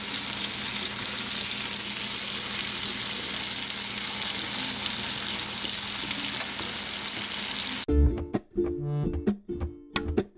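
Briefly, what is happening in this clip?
Sliced red onions sizzling in oil in a nonstick frying pan while being stirred with a wooden spoon. The sizzle is steady and grows gradually louder, with a faint steady low hum underneath.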